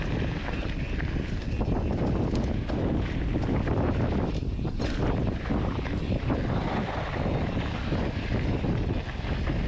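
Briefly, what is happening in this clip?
Wind buffeting a GoPro's microphone as a Norco Sight mountain bike rolls fast downhill on a dry dirt trail, with steady tyre rumble and frequent short rattles and knocks as the bike goes over bumps.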